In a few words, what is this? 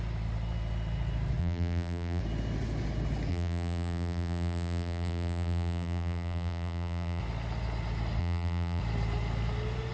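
bulldozer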